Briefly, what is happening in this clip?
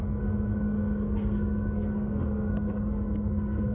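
Boeing 737-8 MAX's CFM LEAP-1B engines at low taxi power, heard inside the cabin as a loud, steady hum with a low rumble and a few faint clicks. The pitch stays level throughout, with no spool-up for takeoff.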